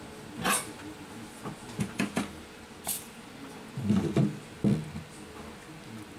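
Handling noise from a phone logic board masked with aluminium foil tape as it is moved about on the bench: a string of short clicks, crinkles and knocks, with the loudest, deeper knocks about four to five seconds in.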